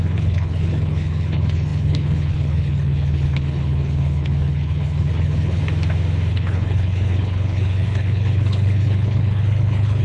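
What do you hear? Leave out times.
Car engine droning steadily with road noise while driving, its pitch shifting a little, with a few light ticks scattered through.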